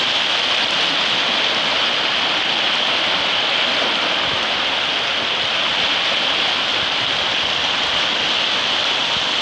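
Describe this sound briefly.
Swollen, muddy floodwater flowing fast past the riverbank, a steady rushing and swirling of water.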